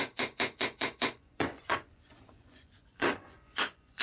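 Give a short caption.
Small hammer tapping on the metal of a Lewin combination plane to drive out its steel fence shafts, which are stuck fast.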